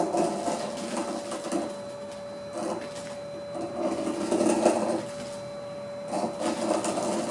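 Threading die in a hand-turned die stock cutting a thread onto a brass rod: scraping and creaking of the die biting the brass in several separate strokes, with cloth rustling from the gloves and sleeve. A faint steady hum runs underneath.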